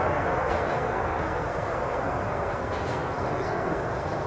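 Boeing 777-200 airliner's twin jet engines at takeoff power as it climbs out, a steady deep jet noise slowly fading as the aircraft draws away.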